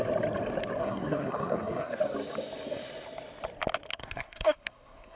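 Scuba diver's exhaled bubbles gurgling out of a regulator, heard underwater through a GoPro housing, with a brief high hiss from the regulator about two seconds in. A scatter of sharp clicks follows near the end, and then the bubbling dies down.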